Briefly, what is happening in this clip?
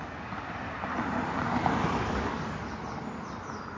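Road traffic: cars passing on the street alongside.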